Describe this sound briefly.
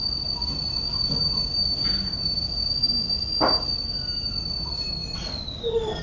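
Kettle whistling at the boil.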